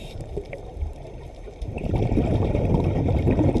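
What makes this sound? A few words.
scuba bubbles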